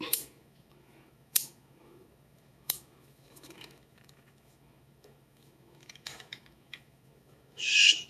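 Number wheels of a four-digit bike cable combination lock clicking as they are turned one notch at a time: three sharp clicks a little over a second apart, then lighter ticks, and a short hissing rustle near the end.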